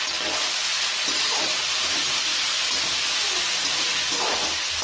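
Chicken pieces sizzling as they fry in a metal wok, a steady hiss, with the spatula clicking and scraping against the pan a few times as they are stirred.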